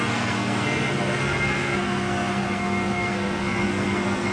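Steady mechanical hum of a running motor, with several held tones and no change in level.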